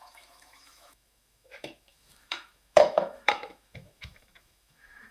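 Photographic fixer poured from a plastic measuring jug into a film developing tank, a short trickle at the start, followed by a string of hard plastic knocks and clicks as the jug is set down and the tank is handled, the loudest about three seconds in.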